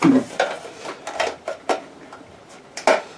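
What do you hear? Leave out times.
A cardboard collectible-figure box and its plastic insert being handled as the vinyl figure is packed back in: irregular rustling and crinkling with scattered clicks and taps.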